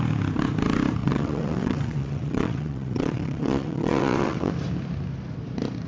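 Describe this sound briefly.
Four-wheel-drive Jeep engines running as the vehicles drive through a muddy off-road trail.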